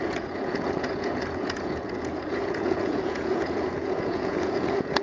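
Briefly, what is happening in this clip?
Riding noise from a moving bicycle picked up by a bike-mounted camera: a steady rushing rumble of tyres on pavement and wind.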